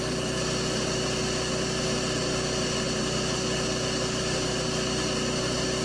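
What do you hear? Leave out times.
Bee vacuum's motor running with a steady, unchanging hum.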